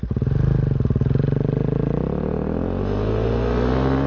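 Snow bike's motorcycle engine running under load, coming in abruptly just after the start with a fast, even pulse, then its pitch climbing steadily through the second half as it accelerates.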